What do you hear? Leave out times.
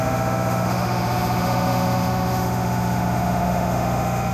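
CNC vertical machining centre running while its spindle mills a steel punch blank.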